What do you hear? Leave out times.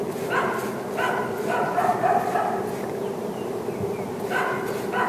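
Steady hum of a large honey bee swarm in flight. Repeated short higher-pitched calls come and go over it.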